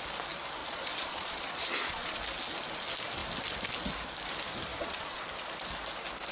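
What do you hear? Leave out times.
Wet snow falling onto a wet street: a steady hiss with many scattered small ticks of flakes and drops landing.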